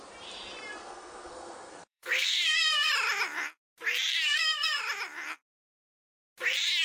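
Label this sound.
cat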